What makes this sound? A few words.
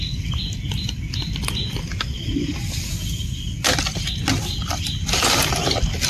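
dry leaves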